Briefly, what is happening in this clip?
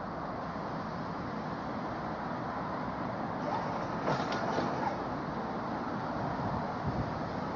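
Class 377 Electrostar electric multiple unit running past: a steady rumble of wheels on rail and running gear.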